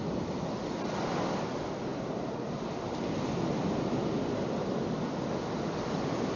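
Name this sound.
ocean surf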